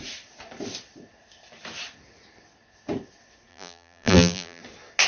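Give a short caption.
Handling noise: a few short knocks and rustles as a cardboard box is set down and a person shifts about.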